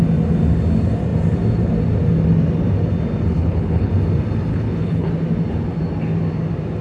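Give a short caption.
SEPTA Kawasaki light-rail trolley.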